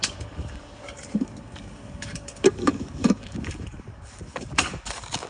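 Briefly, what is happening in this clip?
Handling noise from a hand at the ingredient containers, including a plastic bag and cling film: scattered clicks and crinkles.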